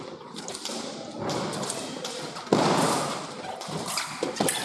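Footwork of two foil fencers on the piste: quick steps and stamps with sharp taps in between, the loudest thud coming a little under three seconds in.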